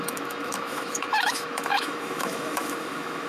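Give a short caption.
Light clicks and taps of plastic hose-reel motor parts being handled, about eight scattered ticks.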